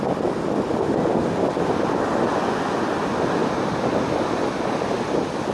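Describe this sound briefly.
Sea waves breaking on a sandy shore, a steady rushing surf, mixed with wind buffeting the microphone.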